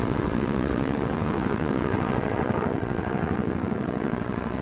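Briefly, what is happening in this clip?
Loud, steady rotor noise of a Boeing CH-47 Chinook tandem-rotor helicopter flying low overhead.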